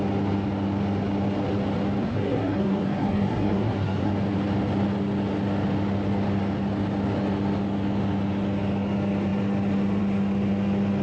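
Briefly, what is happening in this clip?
Steady drone of a small propeller aircraft's engine and propeller heard from inside the cabin, holding one even pitch throughout.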